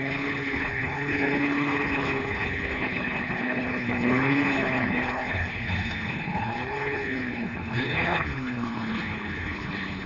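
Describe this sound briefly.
Snowmobile engine running under throttle through deep powder snow, its pitch rising and falling as the throttle is worked.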